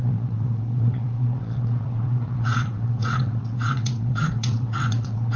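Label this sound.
perfume spray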